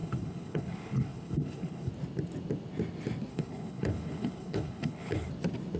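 Squeegee and hands working window tint film against a truck's rear glass: a string of light, irregular taps and knocks, about one or two a second, with a sharper knock about four seconds in.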